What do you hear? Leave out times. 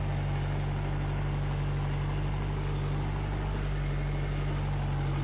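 Farmtrac 675DTN tractor engine running under load, heard from inside the cab, hauling trailers of bales that are sinking into soft ground.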